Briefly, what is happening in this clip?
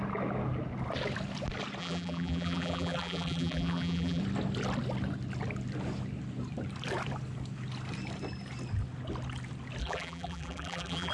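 Water splashing and lapping in the shallows, with wind on the microphone and a steady low hum underneath.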